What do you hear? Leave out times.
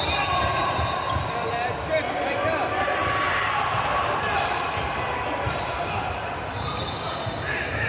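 Basketball game in a large gym: a ball bouncing on the hardwood court and short high sneaker squeaks, under indistinct voices from players and the benches, all echoing in the hall.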